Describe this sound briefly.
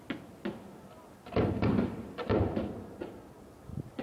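Fireworks shells and mines bursting: irregular sharp bangs, some single and some in quick clusters, each with a short rumbling tail.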